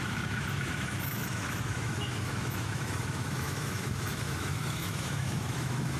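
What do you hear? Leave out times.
Motorcycle engine running steadily in street traffic.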